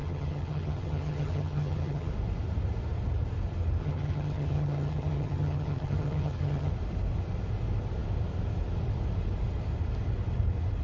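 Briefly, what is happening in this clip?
Steady low rumble of road and engine noise inside a moving car's cabin.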